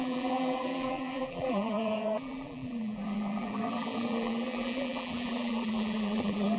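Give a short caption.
Rally cars on a hillclimb course accelerating hard uphill, engine notes climbing through the revs and dropping sharply at each gear change, several times over.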